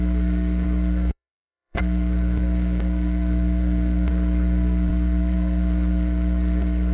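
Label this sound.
mains hum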